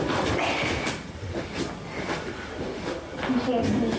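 A thump as a gymnast's hand and feet land on a folding gym mat during a one-handed cartwheel, followed by a few softer thuds and shuffles. A voice is heard briefly near the end.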